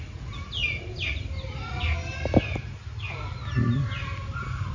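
Birds chirping in a run of short, falling chirps over a low rumble, with a single sharp click about two and a half seconds in.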